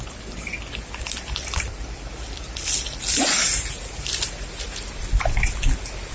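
A fishing rod being cast: one sharp swish about three and a half seconds in as the rod whips forward and the line pays out, among light clicks and rustles of reel handling, over a steady high hiss.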